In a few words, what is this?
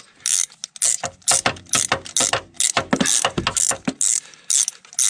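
ratchet wrench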